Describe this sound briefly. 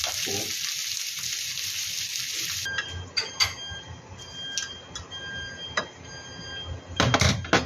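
Sausages sizzling in an oiled frying pan as they are turned with chopsticks.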